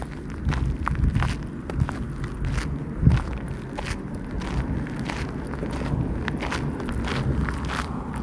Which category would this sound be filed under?
Soundscapes > Nature